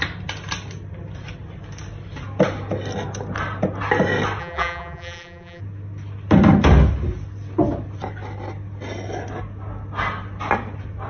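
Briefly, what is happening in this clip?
Kitchen handling sounds: scattered clicks and taps of a knife cutting strawberries on a wooden chopping board and of a glass bowl, over a steady low hum.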